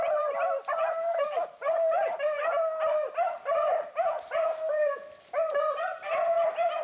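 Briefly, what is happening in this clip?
Beagles baying on a rabbit's trail.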